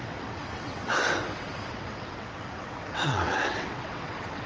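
A man breathing hard from the climb up a steep hillside path: two heavy exhales about two seconds apart, the second a longer voiced sigh that falls in pitch. A short click comes just after the start.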